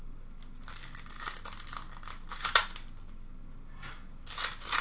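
A foil trading-card pack crinkling and being torn open by hand. There is rustling with a sharp snap about two and a half seconds in, and another short burst of crinkling near the end.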